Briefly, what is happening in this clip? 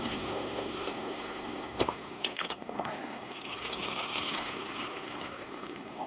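Overhead cast with a carp rod: a sudden swish.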